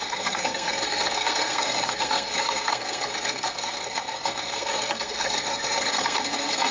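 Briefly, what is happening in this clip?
A small machine running with a fast, steady mechanical clatter.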